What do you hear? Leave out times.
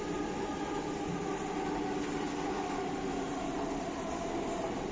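Delhi Metro train running on elevated track, heard from inside the coach: a steady hum and whine of motors and wheels on rail.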